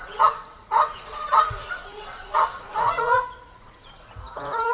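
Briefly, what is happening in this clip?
Geese honking.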